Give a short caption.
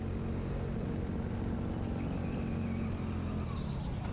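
Onboard sound of a racing kart's engine running hard, its pitch dropping and climbing again several times as the driver lifts for corners and gets back on the throttle.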